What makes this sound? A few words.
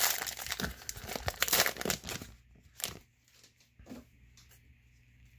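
card pack wrapper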